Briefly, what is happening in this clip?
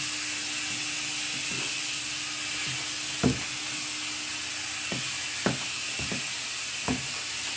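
Hands working homemade slime in a plastic bowl.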